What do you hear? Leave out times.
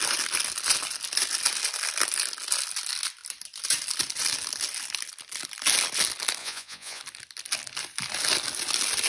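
Continuous crinkling and rustling of a plush dog toy as it is shaken in front of a puppy and tugged and chewed, with only brief lulls.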